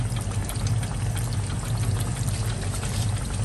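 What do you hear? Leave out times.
Triangular chicken spring rolls frying in hot oil in a frying pan.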